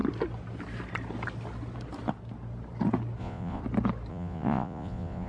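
A pony nosing and rummaging in a bag hung on a wooden fence: irregular knocks, rustles and thumps, with one sharp click a bit over two seconds in.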